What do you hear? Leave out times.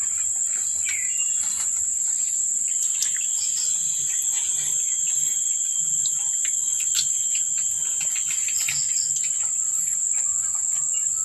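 A steady high-pitched insect chorus, with birds chirping on and off and scattered small clicks.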